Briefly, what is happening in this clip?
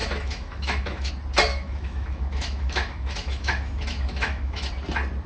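Hand-pumped hydraulic engine crane being jacked up under a load.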